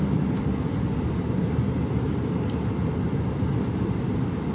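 Steady low rumbling background noise, even throughout, with no distinct events.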